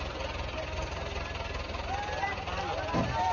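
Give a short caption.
Crowd of people talking and calling out over a steady low hum.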